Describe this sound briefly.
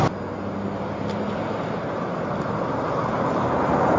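Intercity coach buses in street traffic, their engines running and horns tooting.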